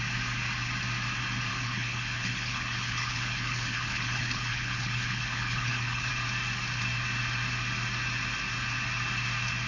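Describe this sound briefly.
Fish stocking truck idling, a steady low engine hum that holds evenly throughout.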